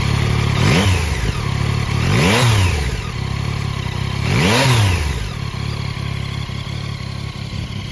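2021 Yamaha Tracer 9 GT's 890 cc three-cylinder engine idling and blipped three times, each rev rising and falling quickly, about one, two and a half, and five seconds in, before it settles back to a steady idle.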